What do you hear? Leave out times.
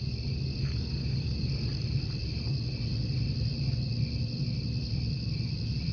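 Steady chorus of night insects, crickets, chirping continuously with a low rumble underneath.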